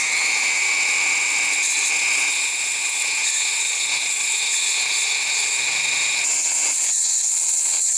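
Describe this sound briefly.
Dremel rotary tool spinning up to a steady high-pitched whine as it grinds the barb off a steel fishing hook.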